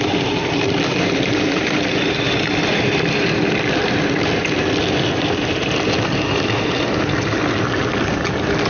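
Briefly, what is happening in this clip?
Model railway train running past: a steady motor hum with the wheels clicking over rail joints and pointwork.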